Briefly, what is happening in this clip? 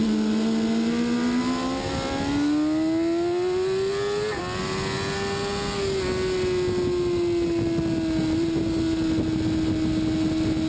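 BMW S1000RR inline-four engine at racing speed, heard on board with wind noise.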